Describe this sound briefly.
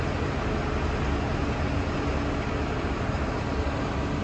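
City transit buses running at a curbside stop, one pulling away, with passing street traffic: a steady low engine hum under continuous traffic noise.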